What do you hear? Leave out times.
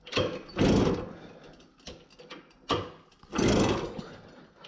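A Gitane Testi Grand Prix moped's 50cc Minarelli two-stroke engine is turned over by its pedal crank on choke. It gives a string of short, uneven bursts and does not catch, a hard starter.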